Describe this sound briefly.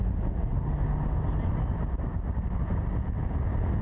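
Mazdaspeed 3's turbocharged 2.3-litre four-cylinder launching at full throttle.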